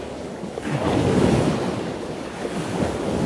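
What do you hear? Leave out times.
Ocean waves breaking and washing in.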